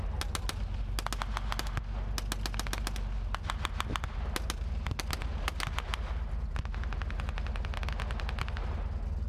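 Reenactment blank gunfire in rapid bursts of automatic fire mixed with rifle shots, over the steady low rumble of idling tank and armoured-vehicle engines.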